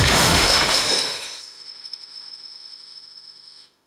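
A wooden table breaking with a loud crash, with glass shattering and things on it clattering. The crash fades over about a second and a half, leaving a faint high ringing that cuts off just before the end.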